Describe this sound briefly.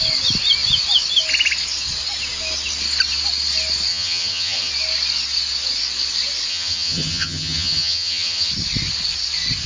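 Outdoor ambience.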